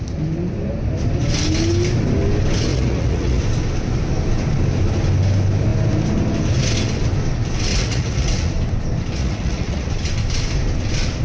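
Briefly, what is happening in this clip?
Toei city bus heard from inside the cabin.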